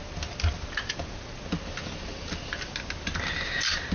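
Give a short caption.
Small clicks and paper rustles of hands working on a card: a tape-runner adhesive pressed on cardstock and little punched paper flowers picked up and laid down.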